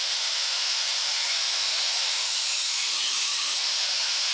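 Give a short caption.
Angle grinder with a cutting disc slicing through the steel wall of an empty LPG gas cylinder: a loud, steady grinding hiss as the disc works through the metal.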